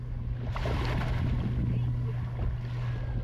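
A boat's outboard motor running at idle, a steady low hum, with a louder rush of noise about half a second in.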